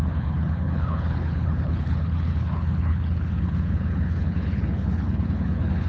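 Aircraft engine drone, steady and low.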